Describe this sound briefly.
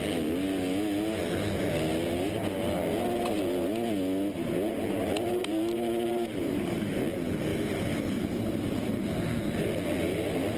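250-class motocross bike engine heard on board, running hard under race throttle, its pitch rising and falling again and again as the rider opens and closes the throttle and shifts gears.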